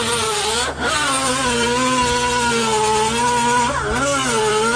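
A power tool running hard on the puller's forcing screw to draw a differential carrier bearing off. Its pitch sags and recovers about a second in and again near four seconds, as it loads up.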